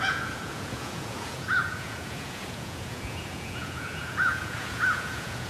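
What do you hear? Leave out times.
Crow cawing.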